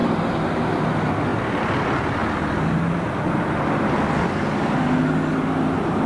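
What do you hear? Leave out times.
Buses and road traffic running past, diesel engines humming at changing pitch over a steady roadway noise, with a few brief sharp sounds at intervals.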